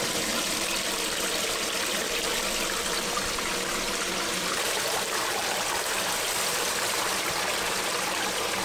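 Steady rush of water running through a recirculating sluice box fed from its tote, washing pay dirt as it is scooped onto the sluice's mesh classifier screen.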